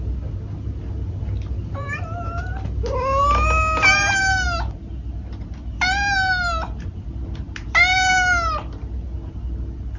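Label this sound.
cat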